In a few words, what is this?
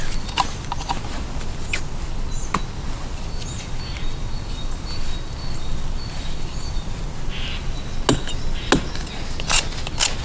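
woodworking tools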